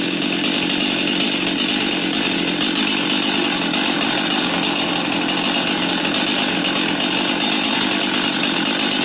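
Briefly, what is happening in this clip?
Chainsaw running at a steady idle.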